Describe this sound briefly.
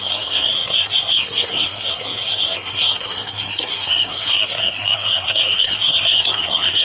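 A brood of muscovy ducklings peeping without a break.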